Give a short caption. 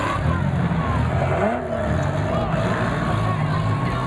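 Several demolition-derby cars run and rev their engines together in a steady, dense rumble.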